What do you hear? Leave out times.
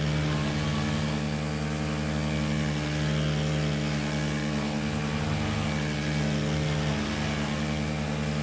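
Small engine of lawn-care power equipment running steadily at high throttle.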